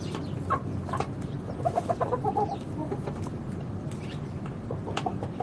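Chickens clucking in short, scattered calls, with a quick run of clucks about one and a half seconds in, over a steady low hum.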